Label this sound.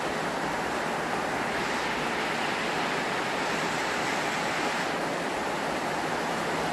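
rain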